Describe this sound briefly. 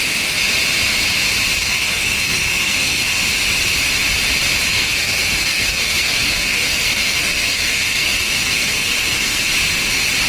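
Small waterfall pouring into a rock pool: a steady hiss of falling water.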